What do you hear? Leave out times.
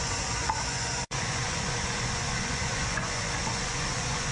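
A large vertical band saw runs steadily while its blade cuts lengthwise through an irregular log slab, with a high, steady hiss over a low motor hum.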